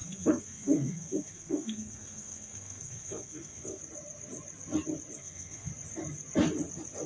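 Large tailoring scissors cutting through cotton-like cloth on a table in a series of short snips and rustles, the strongest near the end. A steady high-pitched trill runs underneath.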